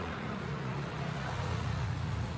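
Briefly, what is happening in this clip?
A motor vehicle running past on the street.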